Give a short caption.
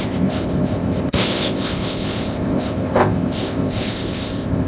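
Cloth rubbing and rustling in irregular strokes, with a steady hum beneath.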